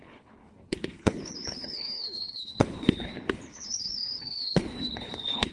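Consumer fireworks firing: sharp bangs of bursting shots, about eight in all, with a wavering whistle falling in pitch about one and a half seconds in and another about three and a half seconds in.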